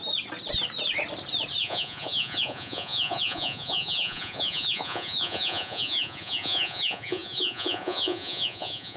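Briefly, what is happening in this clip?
Young poultry peeping without pause in quick, high, falling cheeps.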